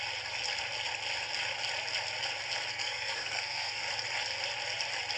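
Large audience applauding, a steady dense clapping.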